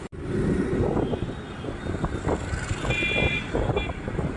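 Wind rushing over the microphone, mixed with road and engine noise, while riding along a traffic road in an open vehicle. A short high-pitched beep, like a vehicle horn, sounds a little after three seconds in.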